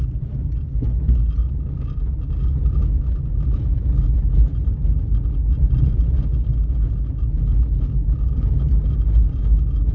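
A car driving over a cobblestone street, heard from inside the cabin: a steady low rumble of the tyres on the stones, with many small knocks and rattles all through.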